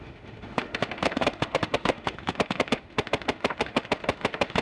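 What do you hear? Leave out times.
Many paintball markers firing at once in a dense, rapid crackle of shots.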